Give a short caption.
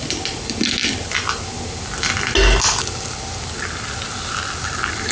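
Hot water poured from a gooseneck kettle onto ground coffee in a paper filter, with soft crackles and clicks as the wet grounds bloom.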